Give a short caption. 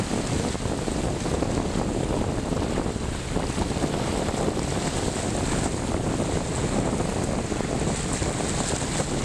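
Steady rushing noise of wind on the microphone, mixed with the wash of moving water in swirling tidal currents.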